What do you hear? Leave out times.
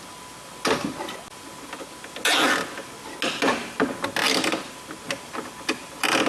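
Zip ties being pulled tight, their teeth ratcheting through the lock in a few short raspy pulls, with sharp clicks of handling in between.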